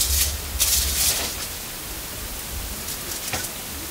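Aluminium foil crinkling under the fingers as it is handled and worked free of its sheet: two short, faint rustling bursts in the first second and a half.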